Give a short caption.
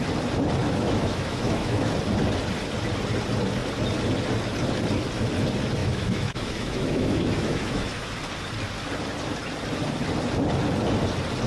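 Steady heavy rain pattering on a window pane.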